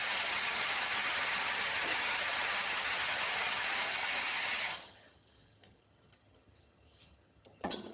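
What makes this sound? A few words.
steam wand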